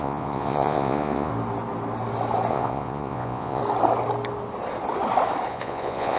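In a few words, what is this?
waves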